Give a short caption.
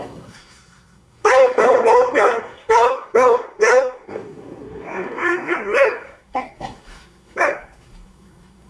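A dog barking at its ball toy in play, in rapid runs of short, sharp barks with brief pauses between the runs.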